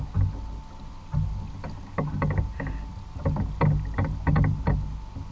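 Small waves lapping and knocking against a kayak hull on calm sea: irregular short clicks and knocks, several half a second in clusters, over a low watery rumble, with a faint steady tone underneath.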